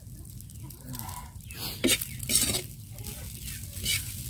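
Metal spatula scraping and turning fried rice in a metal wok, in a few short scrapes about two seconds in and another near the end.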